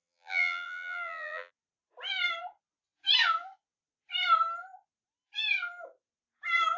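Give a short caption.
Very young kittens meowing.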